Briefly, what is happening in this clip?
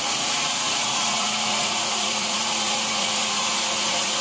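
Sawmill band saw running and cutting lengthwise through a large mahogany log: a steady high hiss from the blade with a low motor hum beneath.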